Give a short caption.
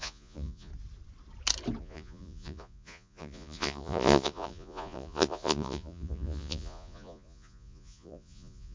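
Irregular knocks, clicks and rustling from handling a landed fish and fishing tackle aboard a small boat, over a low rumble of wind and water noise.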